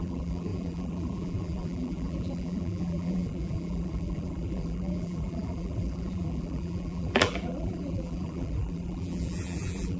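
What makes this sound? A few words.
hairspray can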